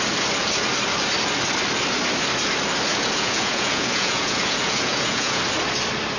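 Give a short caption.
New Holland baler driven by the tractor PTO with its slip clutch bolts backed off, so the clutch friction discs slip to break loose from sitting.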